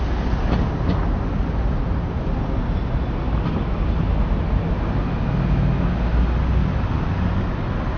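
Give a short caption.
Road traffic running past.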